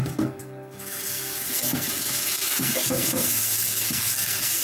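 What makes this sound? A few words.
tap water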